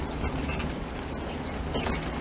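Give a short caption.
Jeep Wrangler TJ driving slowly over a rough rocky dirt trail, heard from inside the cab: a steady low engine rumble under frequent rattles and sharp knocks from the body and suspension working over the rocks.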